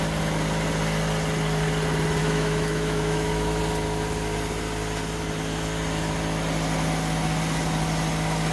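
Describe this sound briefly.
Small portable generator engine running steadily, a loud, even hum.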